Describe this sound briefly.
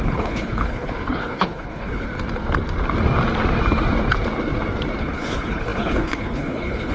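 Mountain bike riding fast down a gravel and rocky trail: a steady rush of tyres rolling over the loose surface, with the bike rattling and sharp knocks as it hits rocks and roots.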